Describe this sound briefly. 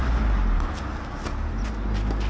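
Tennis balls struck by racquets and bouncing on a clay court during a warm-up rally.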